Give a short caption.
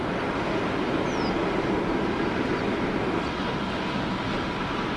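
Distant jet airliner engines running steadily, with a thin, steady whine over the rumble.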